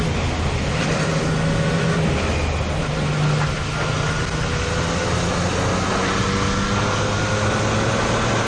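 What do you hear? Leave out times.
Motorcycle engine running under way on a mountain road, its note rising and falling with throttle and gear changes, with steady wind rush over the microphone.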